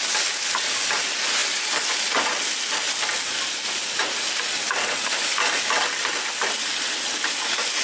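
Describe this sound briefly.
Rice frying with a steady sizzle in a small pan while a lightweight Japanese cypress wooden spatula stirs and scrapes it, giving many quick scraping taps over the hiss.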